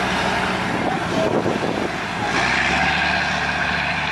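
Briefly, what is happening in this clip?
Tracked armoured vehicles, Leopard 1-based engineering and recovery vehicles among them, driving under load with their big diesel engines running loud.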